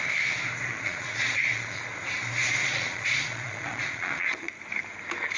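Quail curry gravy bubbling and sizzling in a large aluminium pot on the heat, an uneven hiss with small pops over a steady low hum.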